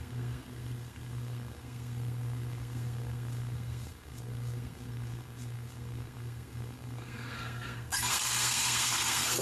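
Bathroom sink tap turned on and running for about a second and a half near the end. Before it, a few faint strokes of a safety razor through lather.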